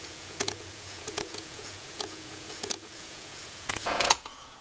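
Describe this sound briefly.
Light, irregular clicks and taps of multimeter test probe tips on the pads of an LED bulb's board as each LED is tested, over a faint steady hum.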